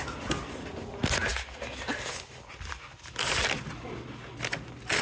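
Handling noise: fabric and plastic rustling against the phone's microphone, in a few short bursts with quieter gaps between them.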